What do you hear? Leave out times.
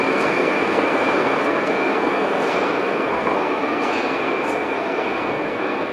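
Moscow Metro 81-765 'Moscow-2019' train pulling out and running off into the tunnel: a loud rumble of wheels and running gear.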